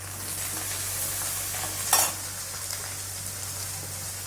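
Chopped onions and curry leaves sizzling in hot oil in a steel kadai as they are stirred with a steel ladle, with one short clatter about two seconds in.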